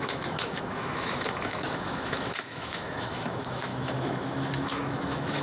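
Thin disposable gloves being pulled on by hand: rubber rubbing and rustling, with sharp snaps and clicks about once a second, the loudest about two seconds in.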